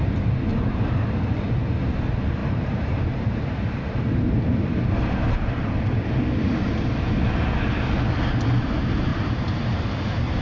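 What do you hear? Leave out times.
Heavy thunderstorm: a steady wash of rain and wind over a continuous low rumble, with no single sharp thunderclap.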